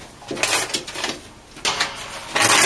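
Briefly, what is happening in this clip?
Paper book pages being ripped out and torn in half, one after another.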